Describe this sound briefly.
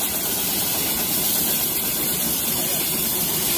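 Engine of a small tourist train's locomotive running steadily as the train passes along an elevated track overhead.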